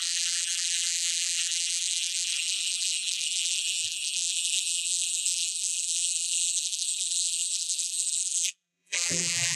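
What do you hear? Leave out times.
Cordless Ryobi drill spinning a small wire wheel against a cast-iron bench vise, scrubbing off rust: a steady, loud, high hiss of bristles on metal over the drill motor's hum.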